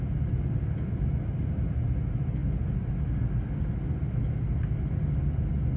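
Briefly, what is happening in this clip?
Jet airliner cabin noise while taxiing: a steady low rumble of the engines at taxi power, heard from inside the passenger cabin.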